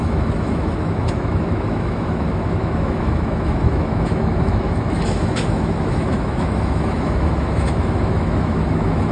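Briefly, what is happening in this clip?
LiAZ-5250 city bus pulling into a stop.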